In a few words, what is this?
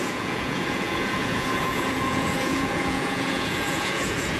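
electric train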